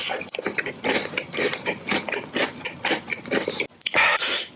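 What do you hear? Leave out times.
A person chewing a white square block of food right at the microphone: a dense run of wet clicks and crackles from the mouth.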